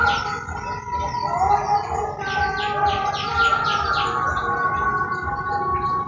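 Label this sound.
bird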